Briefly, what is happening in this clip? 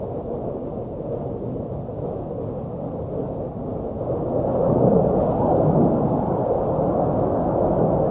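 Outdoor ambience.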